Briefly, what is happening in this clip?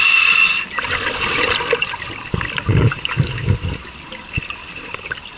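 Scuba diver breathing through a regulator underwater: a hissing inhale through the demand valve.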